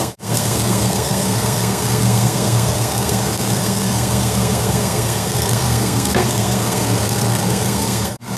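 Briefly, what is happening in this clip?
Marinated duck meat sizzling steadily on a tabletop grill plate.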